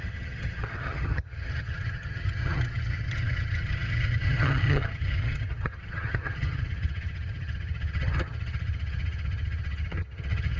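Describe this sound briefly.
Yamaha snowmobile engine running under way, its pitch rising and falling a little with the throttle, under heavy wind rumble on the microphone.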